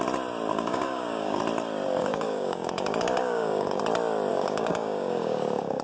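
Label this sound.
chainsaw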